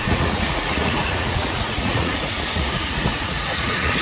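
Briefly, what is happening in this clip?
Train hauled by steam locomotive 3801 running at speed, heard from an open carriage window: the wheels clatter over the rail joints amid a steady rush of wind and hiss. The hiss swells a few times.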